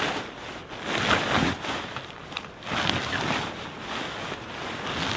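Tent fabric rustling and crinkling in repeated swells as the large tent body is pulled and spread out by hand, with a sharp click near the end.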